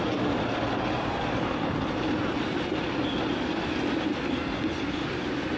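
Diesel engine of a Mercedes-Benz concrete mixer truck running steadily as the truck moves slowly on a construction site, with a few faint knocks.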